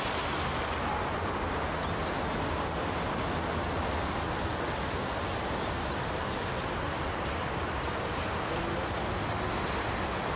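Steady outdoor background noise, an even hiss and low rumble with no distinct events and no clear exhaust beats from the distant train.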